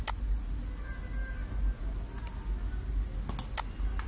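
Computer mouse button clicks: two sharp clicks right at the start and a quick run of three about three and a half seconds in, over a faint steady low hum.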